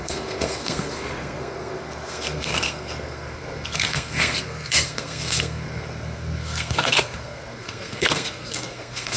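Football trading cards being flipped and slid against one another in the hands: faint scattered rustles and small snaps of card stock, the sharpest about halfway through and again a couple of seconds later.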